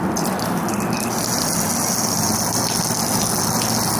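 Water from a garden hose falling in a steady stream onto a flat board and splashing as it runs off, an even rain-like hiss.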